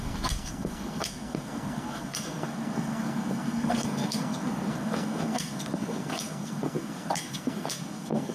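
Scissors snipping through upholstery fabric, trimming and notching the excess around a sun visor's edge: a string of short, sharp snips at an irregular pace, about one or two a second.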